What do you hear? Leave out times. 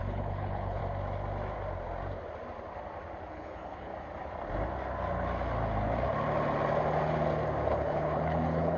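Engine of a lifted Jeep Cherokee on huge mud tyres running under heavy load and revving up and down. The wheels churn through deep mud and slush.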